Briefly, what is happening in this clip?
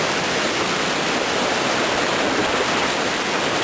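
Whitewater rapids rushing steadily around a raft running a wave train.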